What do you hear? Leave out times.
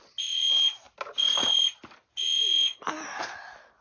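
Fire alarm sounding the temporal-three evacuation pattern.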